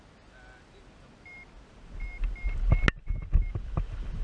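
Paragliding variometer beeping in short, evenly pitched high beeps that come faster from about one and a half seconds in, the sign that the glider is climbing. Wind buffeting the microphone grows loud about two seconds in, with a sharp click about three seconds in.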